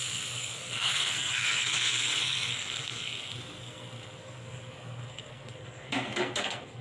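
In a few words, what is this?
tadka sizzle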